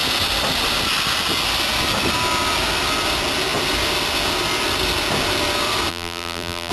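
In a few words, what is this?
steam locomotive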